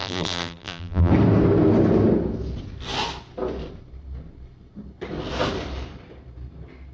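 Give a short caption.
Handling noises: scattered knocks and clicks.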